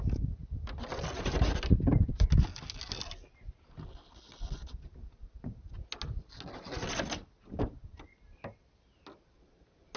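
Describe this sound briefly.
A stick scraping and rustling in irregular bursts as a cat plays with it, several bursts carrying a low rumble.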